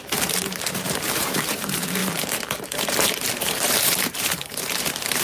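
Packaging being handled and unwrapped: steady crinkling and rustling with quick crackles and a little tearing as items come out of a subscription box.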